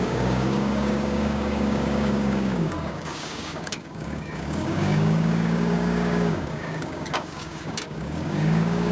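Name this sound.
forklift engine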